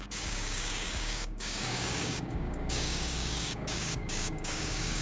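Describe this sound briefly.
Compressed air hissing through a Central Pneumatic 4-ounce detail spray gun as it atomizes tire shine onto a tire. It comes in a string of bursts with brief breaks.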